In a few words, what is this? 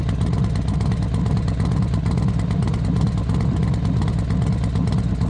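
motorcycle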